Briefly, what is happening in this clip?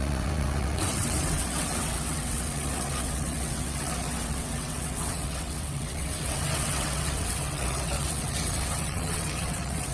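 Steady drone of an engine running, with a loud hiss of hot-water spray jets washing the inside of two upturned trash bins in a bin-washing trailer.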